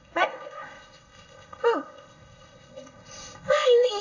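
Small dog giving two short, high yelps that fall in pitch, about a second and a half apart, then starting a long, steady whine near the end.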